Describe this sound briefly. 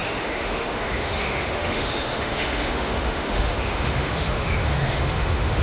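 Steady rain patter with birds chirping on and off.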